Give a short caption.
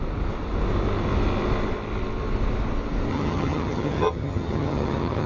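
Motorcycle running at road speed and picking up pace, with steady engine, tyre and wind noise. A few brief vehicle horn toots come through.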